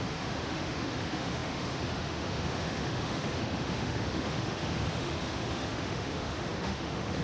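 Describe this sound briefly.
Strong wind blowing: a loud, steady rushing noise.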